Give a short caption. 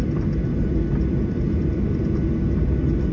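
Steady loud low rumble of a jet airliner in flight, as heard inside the cabin.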